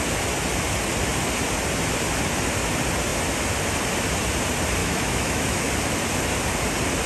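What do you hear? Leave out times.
Storm floodwater rushing and churning down a concrete channel in a steady, dense rush of water noise.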